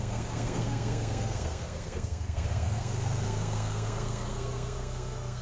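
A motor vehicle's engine running steadily, its pitch dipping and rising again about halfway through.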